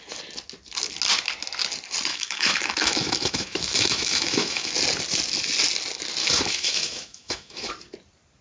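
Plastic shrink-wrap being peeled and torn off a cardboard DVD box set: a dense crinkling and tearing with a few sharp crackles, which stops about three-quarters of the way through.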